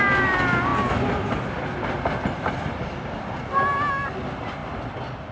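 Loaded freight hopper wagons rolling past on the rails and fading as the train moves away. A high squeal from the wheels, falling in pitch, sounds at the start, and a brief steady squeal comes about four seconds in.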